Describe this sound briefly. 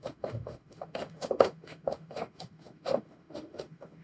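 Handwork on small metal parts: irregular clicks, taps and short scrapes of tools and tiny grub screws as the screws are fitted into the pinion pulley on an RC brushless motor's shaft. Several louder scraping bursts stand out among the clicks.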